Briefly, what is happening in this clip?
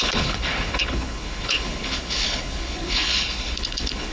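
Irregular clicks, knocks and scrapes of plastic hoses and fittings being worked back onto a hot tub circulation pump by hand.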